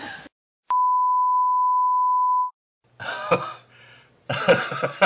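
A steady 1 kHz video test tone, the line-up tone laid under colour bars. It starts with a click a little over half a second in and cuts off abruptly about two seconds later. Voices are heard before and after it.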